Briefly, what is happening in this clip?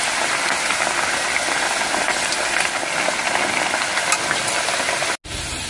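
Spinach vadas deep-frying in hot oil in a steel kadai, freshly dropped in.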